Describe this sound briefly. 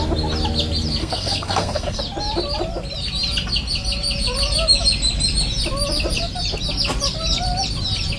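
Red junglefowl clucking and calling.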